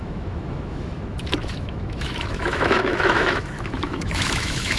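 Plastic bucket dipped into a tide pool to scoop up seawater: a few light knocks, then water splashing and gurgling into it from about two seconds in, with more sloshing near the end.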